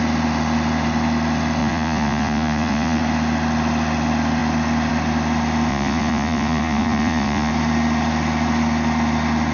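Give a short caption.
Engine of a stand-on mini track loader running at a steady speed while it drives an auger digging a fence post hole.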